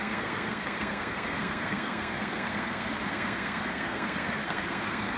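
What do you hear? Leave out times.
Tropical rainstorm: rain falling steadily on rainforest palm fronds and foliage, an even hiss that holds the same strength throughout.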